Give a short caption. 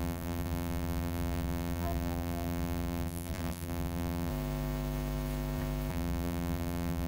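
Steady, low-level electrical hum: an unchanging buzz made of a stack of even tones.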